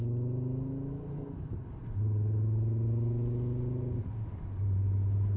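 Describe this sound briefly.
Engine revved repeatedly.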